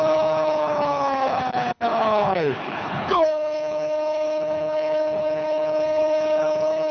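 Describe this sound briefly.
A TV football commentator's long, drawn-out goal call, "Gooool", shouted on one high held note. It runs through three long breaths, each ending in a falling pitch before he takes breath and goes again.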